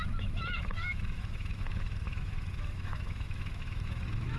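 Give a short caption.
Quad bike engine revving up and down as it fords a river, with water splashing around it.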